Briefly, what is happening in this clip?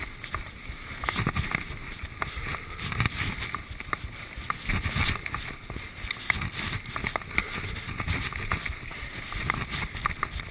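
Giant Trance 1 mountain bike ridden fast over a rough grassy dirt trail: a steady rush of tyre and wind noise, broken all the way through by frequent short knocks and rattles as the bike hits bumps.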